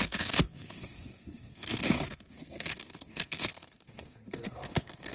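Hook-and-loop (Velcro) fastening of a removable compartment in a Monument tool case being ripped apart in several short, irregular bursts, with fabric rustling between them.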